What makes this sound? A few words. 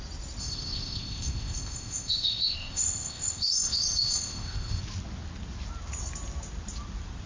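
birds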